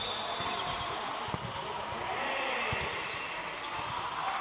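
Indoor volleyball play echoing in a large hall: sharp thuds of the ball being hit and bouncing, with players calling out.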